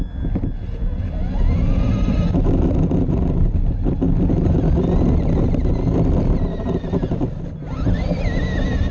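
Electric drive whine of a Traxxas LaTrax SST RC truck, picked up by a camera mounted on the truck, rising in pitch as it speeds up about a second in and again near the end. Under it are the rattle and crunch of the tyres on gravel and grass, and wind on the microphone.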